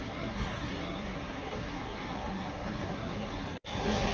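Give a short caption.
A car ferry's engines running steadily, first heard from the deck with some wind on the microphone.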